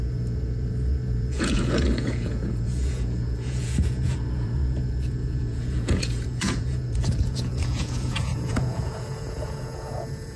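Steady low hum with a few sharp clicks and taps scattered through it, the loudest about one and a half seconds in and two close together past the middle.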